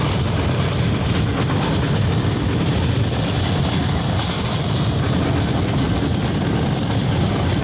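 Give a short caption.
Rail car running at speed, heard from an open window: a loud, steady rumble of wheels on the track with air rushing past.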